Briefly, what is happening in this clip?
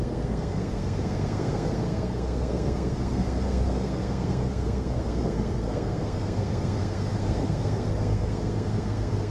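Cessna 172's piston engine and propeller running at reduced power on final approach, heard inside the cockpit under steady airflow and wind noise.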